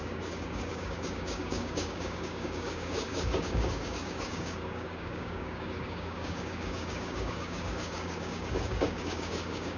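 Paintbrush bristles scrubbing across canvas in quick, faint, scratchy strokes, stopping briefly a little past halfway and then starting again. Two soft bumps come in the middle and near the end, over a low steady hum.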